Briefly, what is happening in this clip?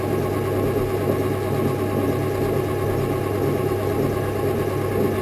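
Electric potter's wheel motor running with a steady hum while wet clay turns on the wheel head.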